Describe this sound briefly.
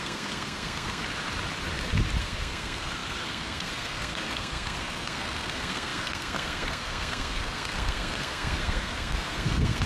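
Steady rain falling on the wet leaves and undergrowth of a woodland floor, with a couple of low thumps.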